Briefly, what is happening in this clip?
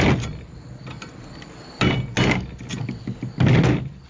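DeWalt cordless drill running under load as it drills into the steel studs pinning the old handle into the spade's socket.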